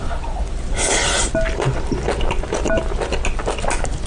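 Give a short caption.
Close-miked chewing of crunchy napa cabbage kimchi and rice: wet mouth sounds with many small clicks and crunches, and four longer airy slurps mixed in.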